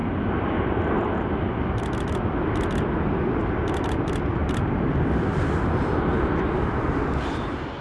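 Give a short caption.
Airbus A380's four jet engines at takeoff thrust as the airliner lifts off and climbs away, loudest at lift-off and fading steadily as it recedes.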